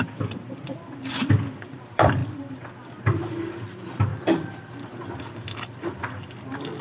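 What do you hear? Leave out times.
Small fish being split and cleaned by hand with a knife on a board: scattered taps, clicks and wet handling noises.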